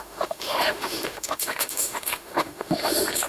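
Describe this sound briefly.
Close-miked mouth sounds of eating rice and curry by hand: steady wet chewing broken by many sharp, irregular crunchy bites.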